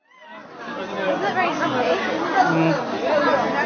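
Indistinct chatter of several people talking at once in a room, fading in about half a second in.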